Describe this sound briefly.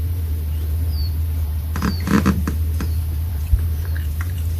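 A German hunting terrier taking small morsels from a hand and chewing them, with faint clicking and small mouth sounds.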